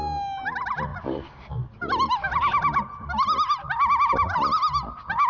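A person's high-pitched, wavering wail in several bursts from about two seconds in, the pitch warbling quickly up and down.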